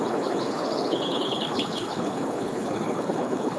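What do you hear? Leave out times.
Steady rushing noise of a bicycle being ridden along a tarmac path: tyre roll and passing air.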